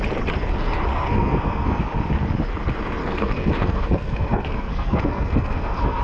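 Wind rushing over the microphone while riding a mountain bike along a rough trail, with many short knocks and rattles of the bike over bumps.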